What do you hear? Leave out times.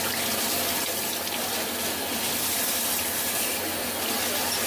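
Kitchen faucet running steadily into a stainless steel sink.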